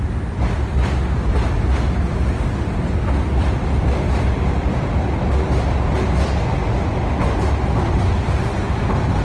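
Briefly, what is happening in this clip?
Sotetsu electric commuter train pulling out of a station, its wheels and motors running in a heavy rumble with clicking over rail joints, growing louder as it gathers speed.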